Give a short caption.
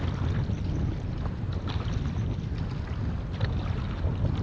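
Wind buffeting a bow-mounted camera's microphone, mixed with the repeated splash of a double-bladed paddle entering and leaving the water and water rushing along a surfski's hull under steady forward strokes.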